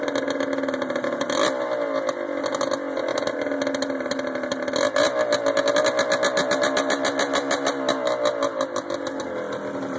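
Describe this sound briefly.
1994 Yamaha Blaster's two-stroke single-cylinder engine running through a DG full exhaust with its spark arrestor and baffles gone, basically a straight pipe: pretty loud.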